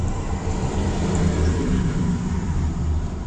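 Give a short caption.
Road vehicle engine and tyre noise, a steady low rumble.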